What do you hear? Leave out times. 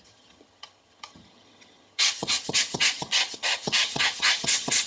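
Hand-squeezed rubber air blower bulb puffing air into an open camera lens mount.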